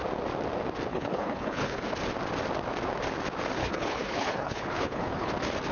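Wind buffeting the microphone of a camera on a fast-moving electric bike: a loud, steady rush broken by frequent short gusts.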